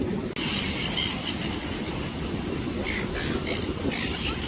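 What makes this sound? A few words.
gull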